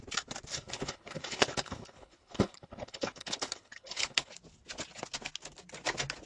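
Masking tape and a taped-on body plug being ripped and peeled off a car's front guard: a dense, irregular crackle of tearing tape and small snaps.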